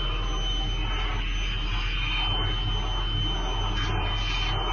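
Log loader's diesel engine running steadily, heard from inside the cab: a constant low drone with a thin steady high-pitched whine over it.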